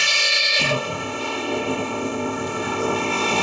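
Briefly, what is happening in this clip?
Two-tone sirens of German fire engines sounding as a convoy passes, several horns overlapping and stepping between high and low pitches.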